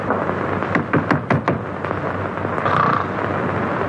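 Knuckles rapping on a wooden door: a quick run of about five knocks, about a second in, over the steady hiss of an old film soundtrack.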